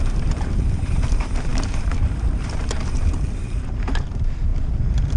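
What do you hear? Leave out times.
Mountain bike ridden over a dirt singletrack: wind rumble on the microphone and tyre noise on dirt.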